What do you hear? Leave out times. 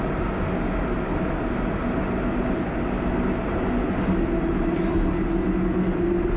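Moscow Metro 81-740/741 Rusich train running between stations, heard from inside the passenger car: a steady, loud rumble of wheels on rails and tunnel noise.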